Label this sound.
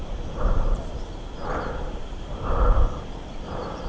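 breathing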